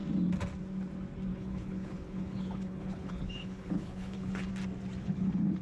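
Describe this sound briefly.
Steady motor hum from a boat, holding one pitch, with a few short knocks and clicks over it.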